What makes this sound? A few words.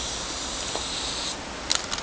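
spray can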